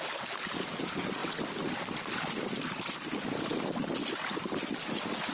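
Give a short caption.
Water rushing and splashing along the hull and outrigger float of a Hobie Tandem Island sailing trimaran under way in choppy water, with wind buffeting the microphone.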